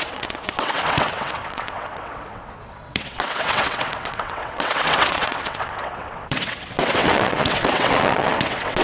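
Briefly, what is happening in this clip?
Consumer firework batteries firing: irregular sharp bangs as shots launch and burst, over a hissing, crackling rush.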